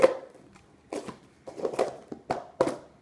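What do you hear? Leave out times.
Red plastic cups clacking as a cup-stacking pyramid is down-stacked: the cups are slid over one another into a single nested column and knocked down on a stone countertop. About a dozen sharp clacks come in an uneven, quick series.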